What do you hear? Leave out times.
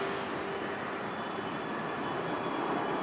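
Alstom Citadis 305 light-rail tram approaching and rolling past on street track.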